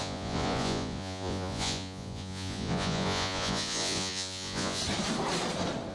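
Steady machinery noise with irregular knocks and clattering.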